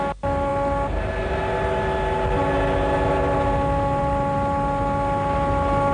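Ships' horns sounding: several long steady blasts at different pitches overlapping, broken by a very short dropout just under half a second in. The horns stop about six seconds in, leaving a low rumble.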